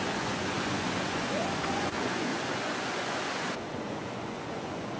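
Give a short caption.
Otodome Falls, a waterfall about 25 m high, pouring as a steady, even rush of water noise.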